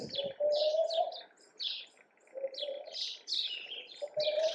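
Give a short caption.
Many small birds chirping busily, with repeated low cooing from doves underneath.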